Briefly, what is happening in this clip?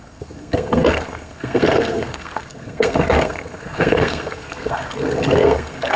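Oars rowing a small boat.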